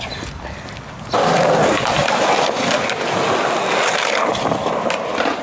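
Skateboard wheels rolling on concrete, starting suddenly about a second in, with several sharp clacks of the board.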